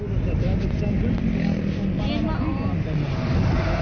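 Steady road and engine rumble inside a moving car's cabin, with voices talking over it.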